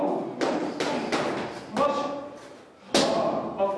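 Kicks and punches landing on Thai pads: a run of about five sharp thuds, the loudest a little past three seconds in.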